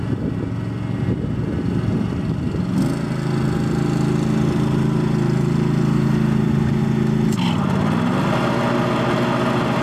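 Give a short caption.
John Deere SST18 riding mower's 18-horsepower V-twin engine running while the mower is driven.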